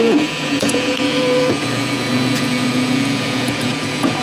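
Printrbot Simple Metal 3D printer's stepper motors whining as it runs a homing command, the steady tone changing pitch several times as one move gives way to the next, with a couple of sharp clicks about a second in. The homing fails because the inductive bed-leveling sensor gives a false trigger; the owner suspects it is leaking voltage into the Z stop.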